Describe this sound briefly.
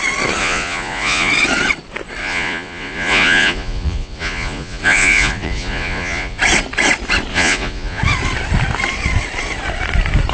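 RGT 136100 V3 RC crawler's electric motor and gear drivetrain whining, the pitch rising and falling as the throttle is worked over the rocks.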